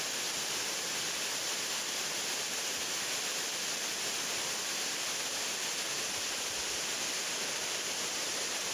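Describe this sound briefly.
Šútovo waterfall, a tall single fall of water down a rock face, rushing with a steady, loud, unbroken hiss.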